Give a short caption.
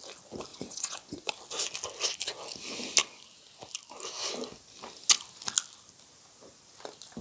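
Close-miked chewing and biting of spicy instant noodles and spiced boiled potatoes, with many irregular wet mouth clicks and smacks.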